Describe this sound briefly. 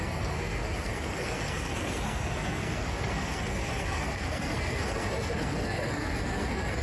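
Hot spring water of the Yubatake rushing steadily through its wooden troughs into the steaming pool.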